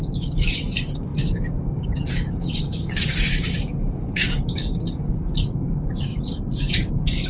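Dry, papery skin of a red onion crackling and rustling as it is peeled off by hand, in a string of short, irregular scratchy bursts.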